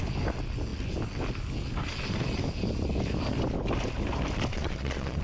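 Wind buffeting the microphone on a fast mountain-bike descent, over a steady low rumble of knobby tyres on a dirt trail and short rattles and knocks from the bike over bumps.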